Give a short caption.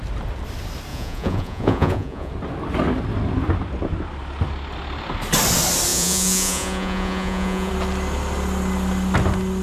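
Garbage truck running with a steady low rumble.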